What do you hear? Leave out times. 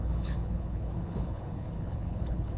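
A person chewing fried seafood, with a few short, sharp clicks over a steady low hum.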